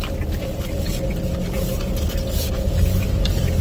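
A person chewing a mouthful of fried fish sandwich with the mouth closed: faint, soft, irregular chewing clicks over a steady low hum.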